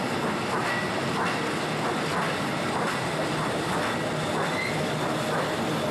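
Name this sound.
freight train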